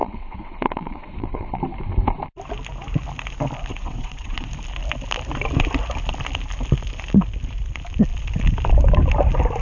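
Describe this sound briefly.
Water sloshing and gurgling around a camera held underwater, muffled, with scattered sharp clicks.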